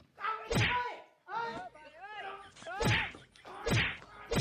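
Open-hand whacks landing on a person's back, four sharp strikes spread across a few seconds. Between them, a voice cries out.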